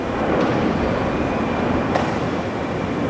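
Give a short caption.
Steady engine noise with a faint high whine running through it.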